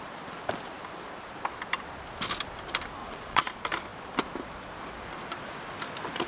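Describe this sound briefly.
Folding bamboo camp table being taken out of its zippered carry bag and unfolded.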